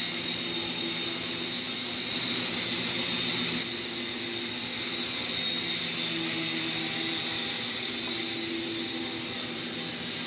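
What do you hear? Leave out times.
World Tech Toys HeliCommand toy RC helicopter flying: its small electric rotor motors and blades give a steady high whine and whir. The whine rises and falls a little in pitch and level as it flies.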